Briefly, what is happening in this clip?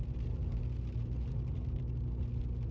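Car driving on a wet road, heard from inside the cabin: a steady low rumble of engine and tyres with a constant hum, over a light hiss from the wet pavement.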